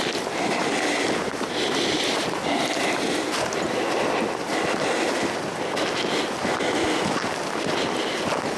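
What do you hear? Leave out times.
Footsteps of someone walking outdoors: a continuous run of short, irregular steps.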